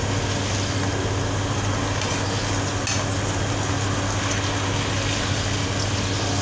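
Teriyaki sauce bubbling steadily in a nonstick wok as it reduces and thickens around pieces of chicken. Metal tongs give a sharp click against the pan about three seconds in, with a fainter one just before.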